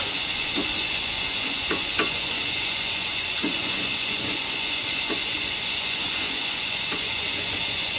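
Steady hiss of a gas stove burner flame heating a steel plate, with a few faint clicks of steel burnishing tools on a hot silver disc as gold foil is burnished onto it during keum boo.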